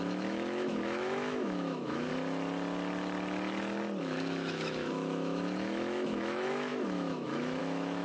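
Car engine held at high revs during a burnout, its pitch dipping briefly and recovering several times, over the noise of a rear tire spinning in smoke.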